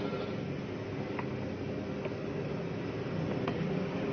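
Gas wok burner running with a steady low rumble under an empty steel wok, with a few light clicks.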